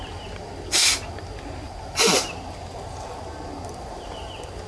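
Two short explosive exhalations from a person, about a second and a quarter apart; the second is the louder and ends in a falling voiced tone.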